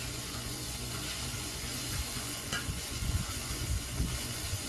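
Bacon sizzling on a ripping-hot steel discada (plow-disc wok) over charcoal as it is stirred and scraped with a metal wok spatula. The spatula clicks against the steel once or twice over the steady hiss.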